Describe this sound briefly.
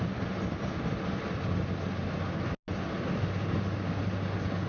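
Steady road noise inside a moving vehicle on a rain-soaked road: tyre hiss on wet pavement and rain, over a low engine drone that comes and goes.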